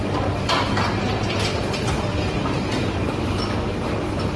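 Garden-scale model train running along its metal track: a steady rolling rumble with a few sharp clicks, the clearest about a second in.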